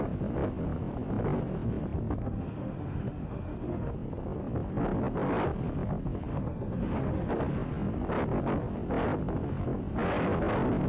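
Wind buffeting the microphone of a camera mounted on a radio-controlled model airplane in flight: a loud, rough rushing with frequent short crackles, getting louder about nine and a half seconds in.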